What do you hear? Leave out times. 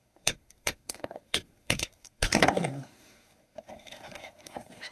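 A flat-bladed metal pry tool scraping and digging into wet, gritty rock around embedded agate nodules: irregular clicks and scrapes of steel on stone.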